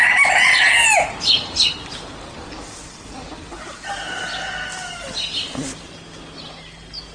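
Chickens calling: a loud clucking call in the first second, then a fainter, longer held call about four seconds in, with small birds chirping.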